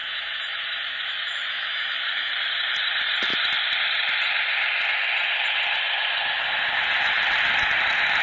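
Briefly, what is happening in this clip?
HO-scale Broadway Limited model of a Baldwin Centipede locomotive running toward the microphone, its steady hissing running noise growing steadily louder as it draws near.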